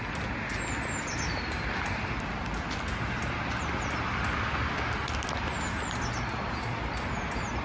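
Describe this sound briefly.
Steady hum of car traffic on the road below, with a few high, short chirps from small birds.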